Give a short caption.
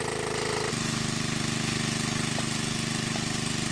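Small petrol-engine water pump running steadily at work, with the rattle of its engine and the splash of the water jet from its outlet.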